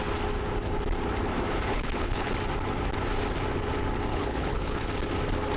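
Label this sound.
boat engine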